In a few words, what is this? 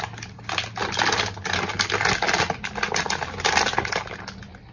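handling noise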